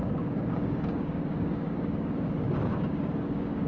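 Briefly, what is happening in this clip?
Motor vehicle riding along at steady speed, heard from on board: a constant engine hum under wind and road noise, with a few brief knocks.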